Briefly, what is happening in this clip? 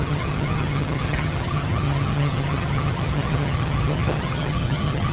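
Steady loud background din with a low hum, in which a few faint taps of knives on wooden chopping blocks can be picked out.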